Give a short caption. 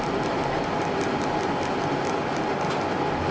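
Small hand-held enamel sifter being tapped and shaken over copper pieces so that black vitreous enamel powder sifts through the mesh: a run of light, irregular clicks over a steady background hiss.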